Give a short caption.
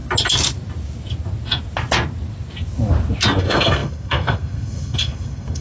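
Small steel hardware clinking, rattling and scraping in irregular bursts as a pin and washer are worked by hand into a tailgate-lift bracket.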